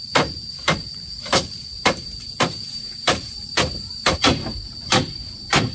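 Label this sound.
crickets and hammering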